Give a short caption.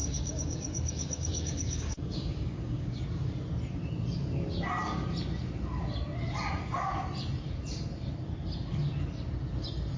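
An insect trills steadily at a high pitch.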